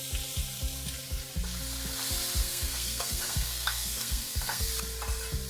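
Chopped small onions sizzling as they fry in hot ghee in a stainless steel kadai, stirred with a metal spatula that clicks and scrapes against the pan, the clicks coming more often and sharper in the second half.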